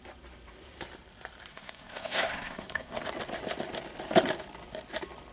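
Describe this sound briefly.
Flour being poured into a stainless steel mixing bowl.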